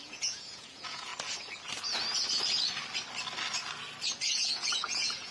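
Racing pigeons in a wire-mesh loft pen, wings flapping and scuffling in irregular bursts, loudest around the middle.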